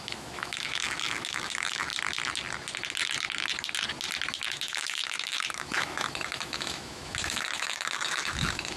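Aerosol spray-paint can (Krylon Fusion satin) being shaken hard, its mixing ball rattling inside in a fast, dense run of clicks that mixes the paint before spraying. The rattling pauses about six and a half seconds in, then comes back in a short burst near the end.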